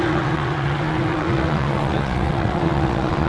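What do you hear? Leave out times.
BMW M4's twin-turbo straight-six idling with a steady drone after a donut session.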